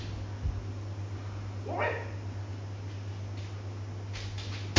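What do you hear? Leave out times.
Kendo sparring: a few sharp clacks of bamboo shinai early on.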